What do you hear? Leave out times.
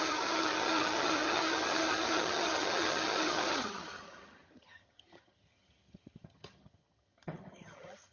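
Vitamix blender blending oats for oat milk.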